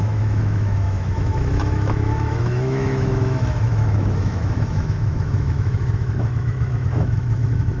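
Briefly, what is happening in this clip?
Arctic Cat snowmobile engine running steadily at cruising speed.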